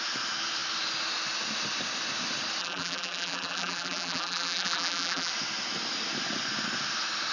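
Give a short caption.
Power drill spinning a large mixing paddle through foamed cement slurry for aircrete, running steadily with a constant motor hum.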